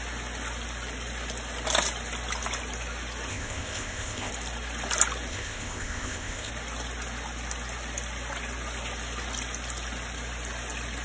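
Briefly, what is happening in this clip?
Water trickling steadily in a fry tank, as from the tank's circulation, over a low steady hum.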